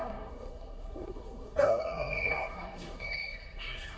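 Dogs barking and yipping in shelter kennels, with a loud, sharp bark a little under two seconds in followed by a high, thin sound.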